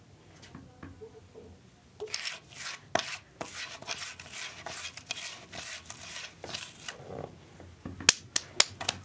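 Rhythmic back-and-forth scraping strokes of a hand workshop tool, such as a file or saw working material, about two a second. From about eight seconds in there is a run of sharp, evenly spaced taps, about four a second.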